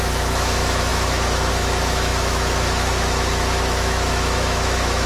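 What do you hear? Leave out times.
Pressure washer engine running steadily under the hiss of a 31-inch surface cleaner spraying a concrete driveway.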